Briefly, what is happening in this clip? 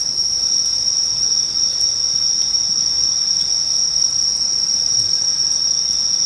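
Night insects trilling in a steady high-pitched drone.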